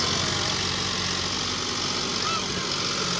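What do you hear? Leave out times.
Diesel tractor engines running steadily at idle, with no revving.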